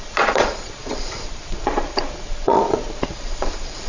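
A few faint, irregular clicks and brief soft noises over low room tone.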